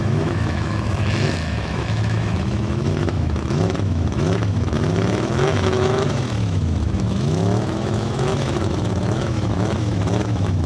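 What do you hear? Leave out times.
Engine of a lifted 1940s Chevrolet mega truck on huge tires, driving through a mud bog.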